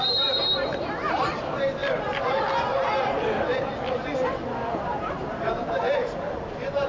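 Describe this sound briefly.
Overlapping voices of spectators and players chattering and calling out.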